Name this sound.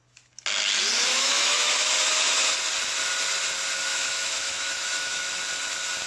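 angle grinder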